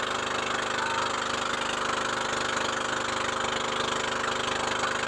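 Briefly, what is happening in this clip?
Motor of a Philippine outrigger boat (bangka) running steadily under way, at an even, unchanging pitch.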